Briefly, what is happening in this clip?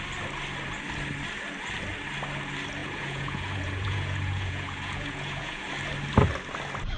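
Steady water noise and a low hum from a fishing boat on the lake.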